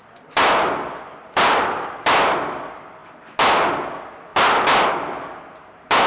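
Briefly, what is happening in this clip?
AR-15 rifle firing seven single shots at uneven intervals, two of them in quick succession, each shot's loud crack ringing and dying away off the walls of an indoor range.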